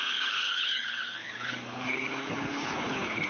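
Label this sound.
rally car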